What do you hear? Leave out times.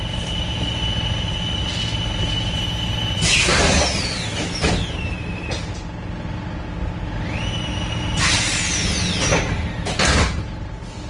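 Stadtbahnwagen B light-rail car standing at a platform: a steady high whine from the car.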